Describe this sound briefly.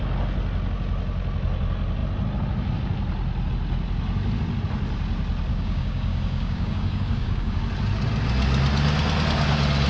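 A 1999 Ford F-250 Super Duty pickup's engine idling steadily.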